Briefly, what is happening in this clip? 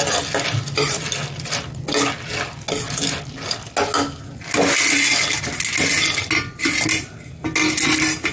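Steel spoon stirring fried gram-flour boondi through warm sugar syrup in a steel pan, scraping and clinking irregularly against the metal.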